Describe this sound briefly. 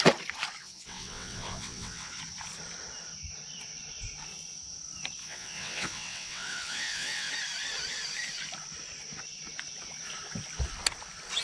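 Steady high-pitched drone of insects in the riverside vegetation, with scattered clicks and knocks from fishing tackle and the boat.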